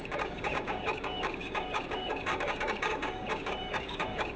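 Laser cutter's head driven in quick stop-start moves, its stepper motors whining in short strokes several times a second, the pitch jumping from one move to the next.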